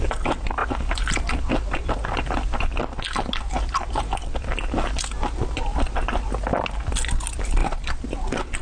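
Close-miked mouth sounds of eating raw tiger shrimp in chili oil: wet biting and chewing, a dense, irregular run of sticky clicks and smacks.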